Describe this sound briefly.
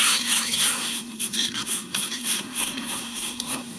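Cotton-wool balls rustling and scraping as a hand presses them around a plastic toy train on its track.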